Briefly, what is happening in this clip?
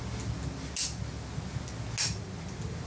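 Dog nail clippers cutting through a dog's toenails.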